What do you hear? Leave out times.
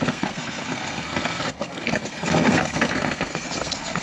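A DIY track-driven remote-control snow plow running, its drive motors and tracks going as the blade scrapes along and pushes snow.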